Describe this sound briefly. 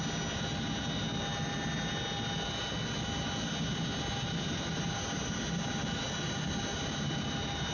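CH-47 Chinook helicopter running on the ground, heard from inside its cargo bay: a loud, steady turbine whine made of several high tones over a low rumble, unchanging throughout.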